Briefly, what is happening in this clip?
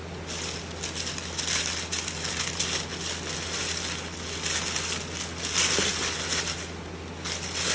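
White tissue-paper packing rustling and crinkling in several bursts as hands dig a boot out of its shoebox, over a steady low hum.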